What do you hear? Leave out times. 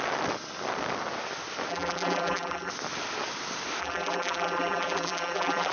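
Steady rushing wind noise on the microphone of a camera on a moving Ski-Doo snowmobile, mixed with the machine's running noise.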